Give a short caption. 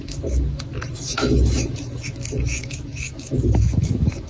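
An Asian leopard cat licking and mouthing fingers: a run of small wet clicks and scratchy rubbing, with low thumps from the hand and fur close to the microphone.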